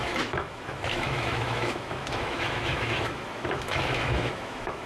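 Tescom electric stick blender running in a small bowl, its motor whirring steadily with scattered knocks as it chops tempe and soft food into coarse baby food. It cuts off right at the end.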